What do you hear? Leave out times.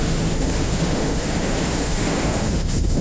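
Severe thunderstorm wind and heavy rain buffeting a car, heard from inside the cabin: a loud, steady rush of wind with rain hissing on the body and glass.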